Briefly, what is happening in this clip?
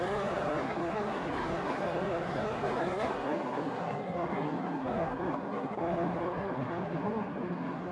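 Interior running noise of a Moscow-2024 (Metrowagonmash 81-775) metro train travelling at speed through a tunnel: a loud, steady rumble and rush of wheels on rail with some clickety-clack.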